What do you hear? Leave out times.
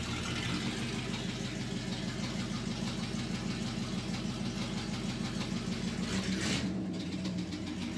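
Car engine idling out of gear, running with a rhythmic knock and small rises in speed now and then. The owners hear the knock only out of gear and suspect a broken connecting rod hitting the piston.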